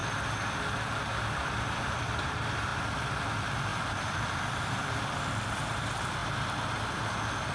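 Heavy rotator tow truck's diesel engine running steadily while its winch lifts an overturned car, a constant low hum.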